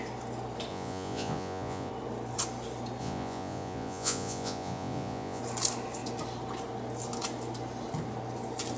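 Fresh strawberries being hulled by hand, their stems pinched off and the berries dropped into an empty stainless steel pot: scattered short, crisp clicks and taps, a couple of louder ones near the middle, over a faint steady hum.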